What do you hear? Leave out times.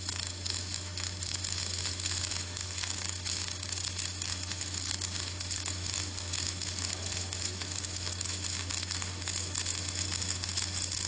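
Flux-cored arc welding a root pass: the arc crackles and sizzles steadily, with a steady low hum underneath.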